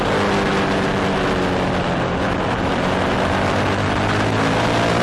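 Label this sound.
vehicle engine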